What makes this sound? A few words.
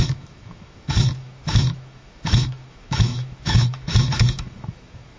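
airsoft gun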